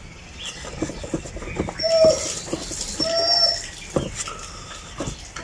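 Small clicks and knocks of a hydraulic hose and its metal fitting sleeve being handled and screwed together by gloved hands. In the middle, two short, pitched squeaky calls come about a second apart.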